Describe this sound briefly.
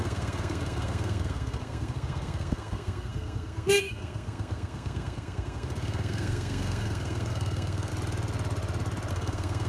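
Motorcycle engine running at low road speed, its low note rising and easing as the rider opens and closes the throttle.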